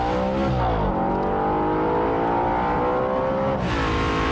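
Audi RS5 Cabriolet's V8 engine accelerating hard. The revs climb, dip briefly with a gear change about a second in, then climb steadily again. Near the end the note drops suddenly to a steady, lower pitch.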